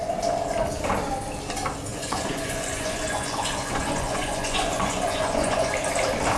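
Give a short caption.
A steel ladle stirs and scrapes a thin rice-flour batter in a steel pot, clinking often against the pot's sides and bottom, under a steady low hum. The batter is being stirred constantly on a low flame as it cooks into koozh, so that it does not stick or go lumpy.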